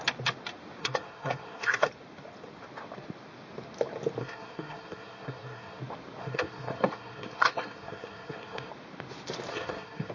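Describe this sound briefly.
A cat pawing at the water in a minnow bucket, making sloshing and splashing sounds.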